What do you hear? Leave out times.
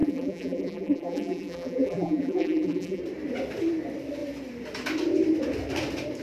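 Domestic pigeons cooing.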